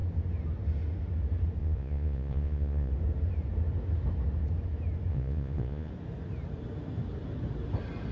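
Hiroden 800-series streetcar running in on street-running rails, with a steady rumble of motors and wheels. It gets louder and brighter as the car passes close by near the end. A short falling chirp repeats about every second and a quarter.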